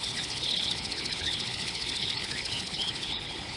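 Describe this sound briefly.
Outdoor wildlife ambience.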